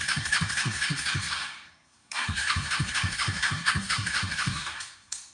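Custom street-bike motorcycle engine with twin open intakes firing in a slow, even pulse of about seven beats a second for two seconds, cutting out, then catching again half a second later and running for nearly three more seconds before cutting out: an engine that will not yet keep running and that the owner says still needs tuning.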